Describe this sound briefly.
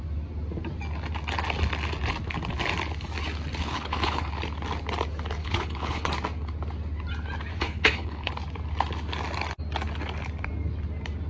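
Plastic packaging of a rice vermicelli pack crinkling and rustling as it is handled and opened and the noodle bundles are pulled out, over a steady low hum. A short trickle of water poured into a wooden bowl comes first.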